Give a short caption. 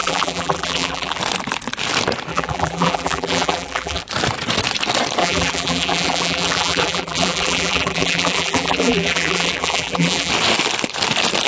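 Clear plastic toy packaging crinkling and crackling as it is handled and opened by hand, in irregular bursts with a few louder snaps.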